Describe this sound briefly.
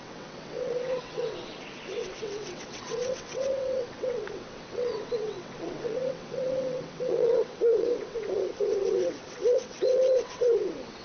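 A dove cooing.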